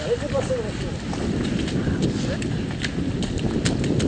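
Runners' feet splashing and squelching through a shallow muddy stream, a quick run of short steps. Voices talk over it near the start.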